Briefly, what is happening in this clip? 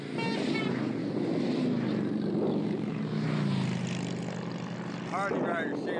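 Motorcycle engines droning.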